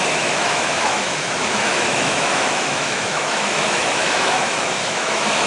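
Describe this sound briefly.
Steady whooshing rush of a Concept2 air rowing machine's fan flywheel spinning under continuous rowing.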